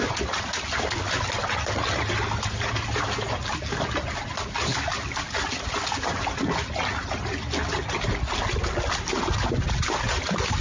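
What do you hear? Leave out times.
Pool water splashing and slapping as a golden retriever puppy paws at it again and again from the edge: an uneven run of small, quick splashes.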